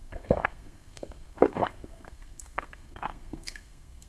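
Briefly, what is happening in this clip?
Close-miked chewing of a batter-coated corn dog: irregular crunches and moist mouth clicks.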